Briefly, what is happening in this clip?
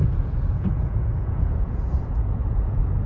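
Car driving on wet pavement, heard from inside the cabin: a steady low rumble of engine and tyres.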